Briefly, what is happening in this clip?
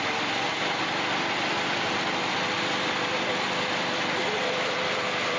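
Toro riding lawn mower's small engine running steadily.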